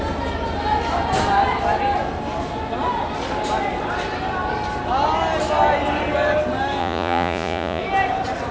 Cantt, Mirpur Cantonment, Mirpur, Kanpur, Uttar Pradesh, Inde - Kampur Station
Kampur Station
Ambiance gare centrale de Kampur
Kanpur Nagar, Uttar Pradesh, India, 14 March 2003, 17:00